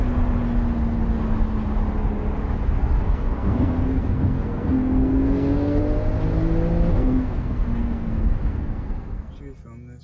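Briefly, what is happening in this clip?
A Porsche sports car's engine heard from inside the cabin, pulling hard through the gears: its pitch climbs and drops back at each gear change, several times.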